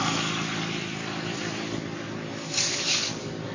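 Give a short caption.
Steady low hum of a running motor engine over a background hiss.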